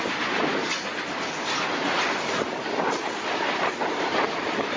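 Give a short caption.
Loaded BTPN oil tank wagons rolling past close by, their wheels clattering steadily over the rail joints, with now and then a wheel squeal as they take the curve.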